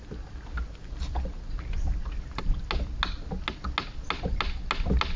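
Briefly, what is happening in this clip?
A machete blade chopping and hacking at a curved wooden stick.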